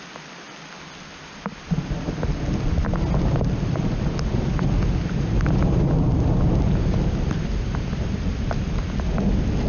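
Heavy rain in a thunderstorm, with scattered drops tapping sharply on the camera. About one and a half seconds in, a loud deep rumble of thunder sets in and swells twice.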